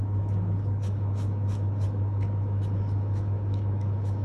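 Silicone pastry brush brushing egg wash onto raw pie pastry and dipping into the egg bowl: a quick, irregular run of soft swishes, about three or four a second. A steady low hum runs underneath.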